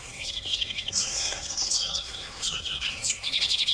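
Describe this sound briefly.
Small birds singing.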